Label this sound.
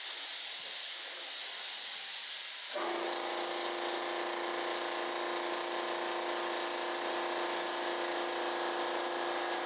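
air compressor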